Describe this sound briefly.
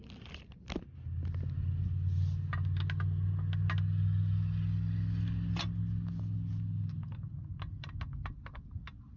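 Metal clinks and clicks of a Cat 2 quick hitch pin bushing being handled and set into a rusty steel quick hitch hook.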